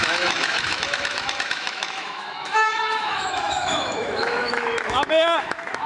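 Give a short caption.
A basketball bouncing on the court during play, amid voices of players and spectators, echoing in a large sports hall.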